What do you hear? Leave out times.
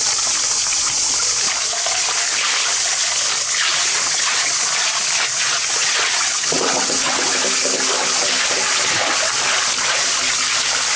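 Tap water running steadily into a water-filled metal basin, with splashing as cucumbers and leafy herbs are rinsed by hand under the stream.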